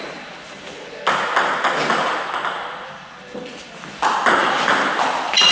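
Table tennis ball clicking. A few light bounces come about a second in. From about four seconds in, a rally starts and the ball ticks off the bats and table about four times a second. A brief high squeak comes near the end.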